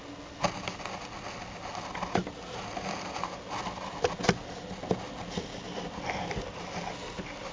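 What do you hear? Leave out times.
HO scale model diesel switcher (Southern SW9) running along the track: a steady whirring motor hum with irregular sharp clicks from the wheels on the rails.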